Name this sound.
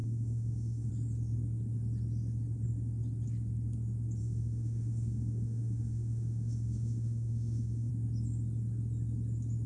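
hum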